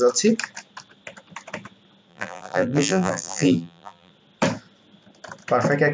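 Typing on a computer keyboard: a run of quick, irregular key clicks with short pauses between bursts.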